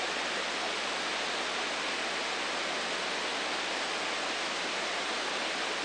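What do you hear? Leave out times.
Buttermilk Falls' cascade rushing in full flow: a steady hiss of falling water.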